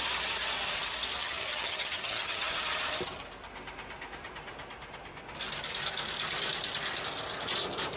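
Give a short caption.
Foley Belsaw circular sawmill blade cutting through a dried oak log, with the Ford 4000 tractor that drives it running under load.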